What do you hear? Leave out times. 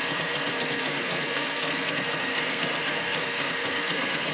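Motorized drain-cleaning machine running steadily without a break while clearing a grease-clogged kitchen drain line.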